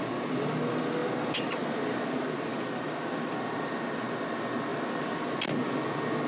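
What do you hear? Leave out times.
Wheel loader's engine running steadily, heard from inside the cab.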